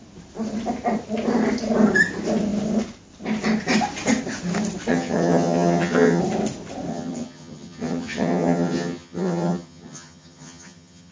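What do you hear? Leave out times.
Six-week-old puppies growling as they play together, in many short rough growls with brief pauses between them.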